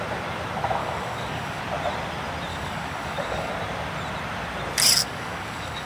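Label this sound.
bird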